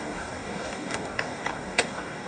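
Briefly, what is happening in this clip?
Light clicks and taps of hard plastic toy parts being handled.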